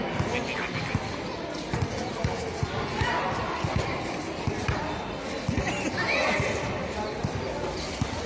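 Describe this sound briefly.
Basketball bouncing on a hard outdoor court in live play, a string of sharp, irregularly spaced thuds, with players and onlookers calling out.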